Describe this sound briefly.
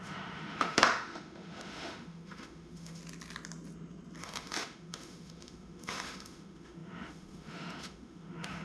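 A table knife spreading cream cheese over butter-toasted bagel halves: irregular scrapes of the blade across the crisp toasted crust.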